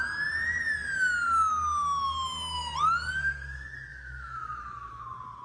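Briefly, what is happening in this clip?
Emergency vehicle siren.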